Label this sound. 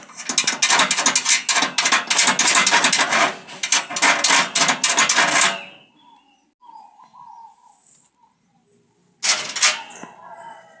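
nut and bolt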